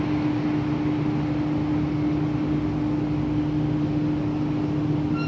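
Steady mechanical hum with a constant low tone under an even hiss, unchanging throughout.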